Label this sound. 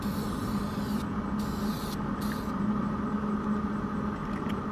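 spray can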